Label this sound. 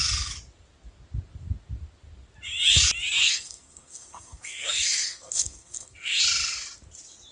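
golden oriole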